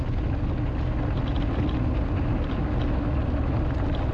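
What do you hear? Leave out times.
Steady wind noise on the microphone with a rolling rumble from a mountain bike being ridden, going on without a break.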